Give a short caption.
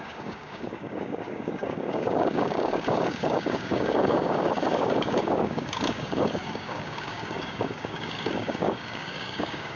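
Long-tail boat's inboard engine running under way, its propeller churning the water behind the boat.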